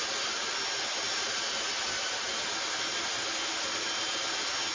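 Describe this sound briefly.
Electric belt sander, mounted upside down on the bench, running steadily with nothing held against the belt.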